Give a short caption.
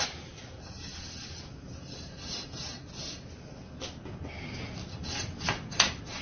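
Irregular strokes of sandpaper and a file scraping on the cast-metal blade guard of a Delta compound miter saw, smoothing off burrs, with a brush sweeping off the sanding dust.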